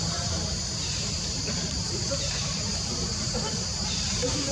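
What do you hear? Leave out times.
Steady high-pitched chorus of insects, such as crickets or cicadas, over a low background rumble.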